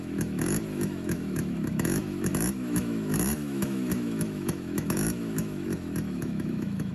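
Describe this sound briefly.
Yamaha RX100's two-stroke single-cylinder engine revved in repeated throttle blips, its pitch rising and falling over and over. The exhaust runs through a silencer packed with glass wool.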